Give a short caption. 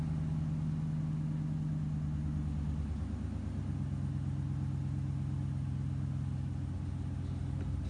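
Ram 1500's Hemi V8 starting and idling through stock piping, a Magnaflow muffler and 5-inch stainless exhaust tips. A brief crank.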